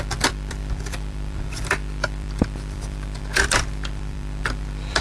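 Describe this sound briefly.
Scattered light clicks and taps of plastic and metal as a laptop motherboard is pressed and fitted into its chassis, about eight in all.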